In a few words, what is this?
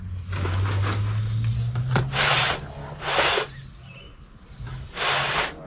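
hand tool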